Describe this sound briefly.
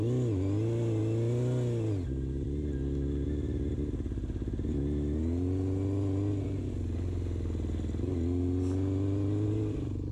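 Yamaha FZR600 inline-four sport bike engine pulling away and riding, its pitch climbing and dropping again several times as it revs up through the gears.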